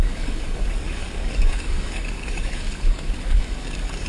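Low, muffled rumble of wind on a GoPro's microphone, with a few dull bumps of handling noise.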